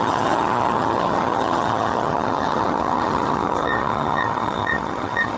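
Street traffic noise from passing cars. About three and a half seconds in, a pedestrian crossing signal starts giving short high beeps about twice a second as the walk light turns green.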